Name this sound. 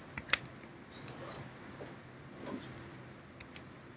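computer keyboard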